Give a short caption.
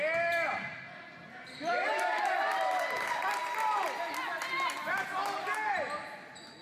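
Live basketball game: a ball bouncing on the court among crowd voices and shouts, echoing in a large gym hall, with the noise swelling and easing several times.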